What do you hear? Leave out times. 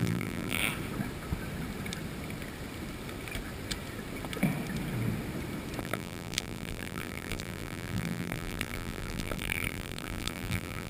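Underwater recording of a scuba diver breathing on an open-circuit regulator.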